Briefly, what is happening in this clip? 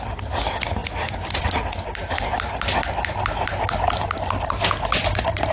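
Rottweiler chewing on a piece of pale green food held in a person's hand.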